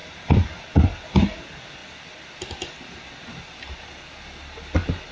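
Computer keyboard and mouse clicks: four separate clicks about half a second apart, a couple of faint ones, then two quick clicks near the end.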